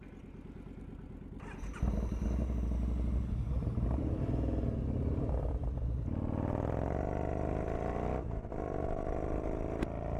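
Yamaha Bolt motorcycles' air-cooled V-twin engines running, cutting in suddenly a moment in and getting louder about two seconds later. The pitch then climbs steadily as the bike accelerates away, breaks briefly near the end at a gear change, and climbs again.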